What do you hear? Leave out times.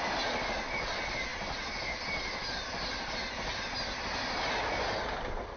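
LHB passenger coaches of an express train rushing past at about 130 km/h. The wheels make a steady rumble and clatter on the rail, with faint high squealing tones over it.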